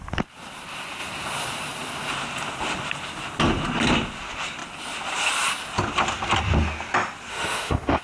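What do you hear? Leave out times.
Irregular knocks, thuds and rustling from a camera being handled and carried through the rooms of a house, with a few sharper bangs in clusters.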